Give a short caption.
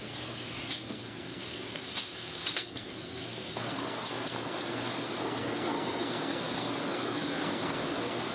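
Steady factory machinery noise from a cookware coating line, with a continuous high metallic squeal over a mechanical hum.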